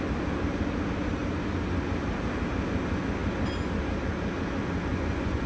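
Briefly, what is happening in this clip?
Steady, loud drone of a ship's engine-room machinery, an even rushing noise with no break.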